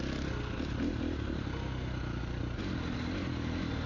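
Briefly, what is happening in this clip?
KTM enduro motorcycle's engine under way.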